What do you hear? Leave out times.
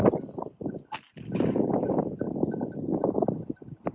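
Dog sounds from a German shorthaired pointer.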